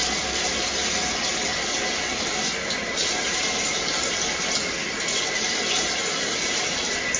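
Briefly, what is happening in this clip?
Bathroom faucet running steadily into the sink while curly hair bundles are wetted under it.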